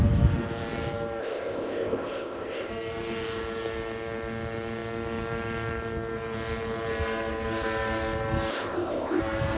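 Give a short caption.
Vittorazi Cosmos 300 two-stroke paramotor engine and propeller droning steadily overhead in flight.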